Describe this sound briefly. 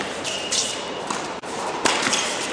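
A tennis point on an indoor hard court: ball bounces and racket strikes ring out in a large echoing hall, mixed with short shoe squeaks on the court surface.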